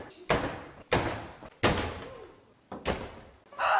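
Five loud, sharp bangs spread over about three seconds, each ringing briefly in a large hall, followed by a short vocal cry.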